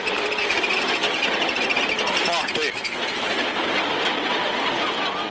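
Subaru Impreza WRC rally car's engine running hard at speed through a wet stage, its pitch wavering as it revs.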